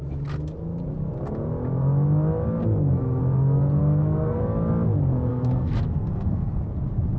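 2020 Audi S6's twin-turbo petrol V6 (helped by a 48V electric compressor) at full throttle on a standing-start 0–100 km/h run, heard from inside the cabin. The engine revs rise in pitch and drop back at upshifts about two and a half and five seconds in, then run steadier near the end.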